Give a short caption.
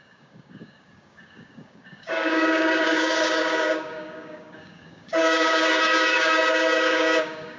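Air horn of an arriving MARC diesel commuter locomotive sounding long, long, short, long, the standard grade-crossing warning: two long blasts, a short toot.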